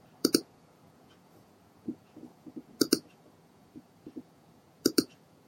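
Computer mouse button clicked three times, about 2.5 seconds apart, each click a quick press-and-release pair. Fainter soft ticks fall between the clicks.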